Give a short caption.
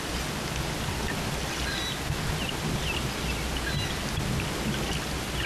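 Double-bladed kayak paddle strokes in calm water: blades dipping and splashing in turn, water dripping off them, with the sea kayak's hull moving through the water.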